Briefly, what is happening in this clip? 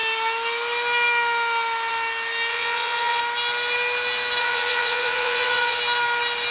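High-speed handheld rotary tool with an abrasive cone bit grinding down the acrylic of a Bionator orthodontic appliance on the surfaces that face the lower teeth. A steady whine whose pitch dips and recovers a little as the bit bears on the acrylic.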